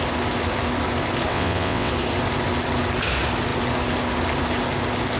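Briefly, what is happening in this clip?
A pan of picadillo, ground beef in tomato sauce, simmering and bubbling steadily, with a faint steady low hum underneath.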